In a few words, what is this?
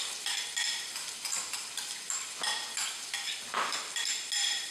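sautéing food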